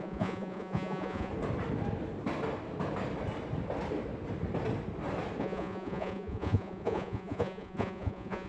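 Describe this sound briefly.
Railway train running along the track, its wheels clattering over the rail joints in a continuous stream of knocks.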